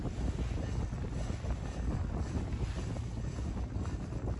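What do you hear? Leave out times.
Outboard motor running steadily as the boat moves under way. Wind buffets the microphone and the wake rushes behind the hull.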